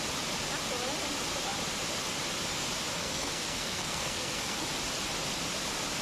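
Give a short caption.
Steady rushing of a small waterfall pouring over a sandbag-and-rock weir into a shallow river, with a few light knocks early on.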